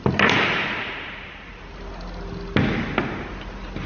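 Wooden flat-pack panels knocking together and being set down on a table: a sharp double knock about half a second in, then two lighter knocks around two and a half seconds in, each echoing in a large hall.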